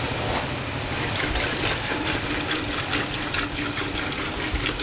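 Lassi being churned in a steel pot with a wooden churning stick twirled between the palms: rapid liquid sloshing and splashing with quick clicks, over a steady hum.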